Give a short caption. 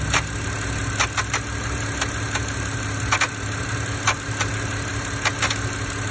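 BMW petrol engine idling, a steady hum with irregular sharp ticks and clicks over it, the unexplained engine noise being searched for.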